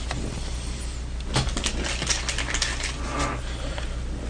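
Trading cards and their plastic sleeves and wrappers being handled: faint crinkling and quick clicks, busiest from about one and a half seconds in, over a low steady hum.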